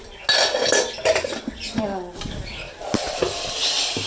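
Metal spoon clinking and scraping against steel pots and a frying pan, with sharp clinks in the first second and another just after three seconds. Hot cooking oil sizzles faintly in the pan near the end.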